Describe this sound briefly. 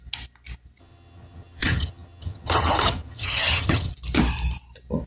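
Hands handling electrical wires and tools on a paper-covered work surface.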